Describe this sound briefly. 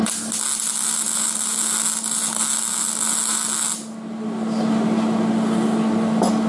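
Steady electrical hum, with a few sharp clicks and knocks of tools being handled.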